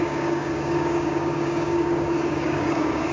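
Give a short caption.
Caterpillar 420E backhoe loader's diesel engine running under load as the backhoe arm digs and swings.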